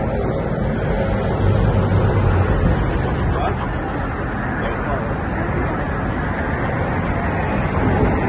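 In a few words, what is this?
wind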